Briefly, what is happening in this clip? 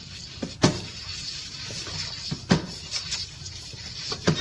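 Hand tapping the side of a plastic bucket turning on a potter's kick wheel, tapping it on centre.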